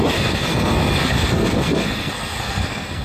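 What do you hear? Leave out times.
EF210 electric locomotive hauling a long container freight train past.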